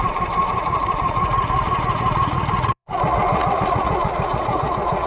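Engine of a motorized outrigger fishing boat running steadily underway, with water rushing along the hull. The sound drops out for an instant just past halfway.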